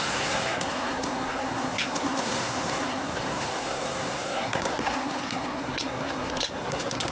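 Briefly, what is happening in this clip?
Kitchen food-prep sounds over a steady hum.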